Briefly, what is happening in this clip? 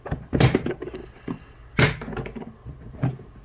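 The box of a new air rifle being opened by hand: a string of sharp clicks and knocks with handling noise between them.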